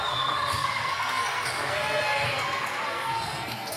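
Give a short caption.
Sound of a volleyball match in a large echoing gym: voices of players and spectators, irregular ball hits and thuds on the court, and a few short high-pitched tones.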